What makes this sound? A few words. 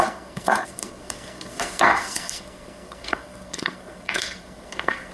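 knife chopping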